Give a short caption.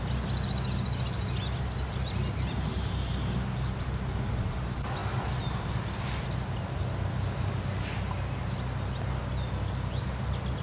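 Outdoor ambience: birds chirping.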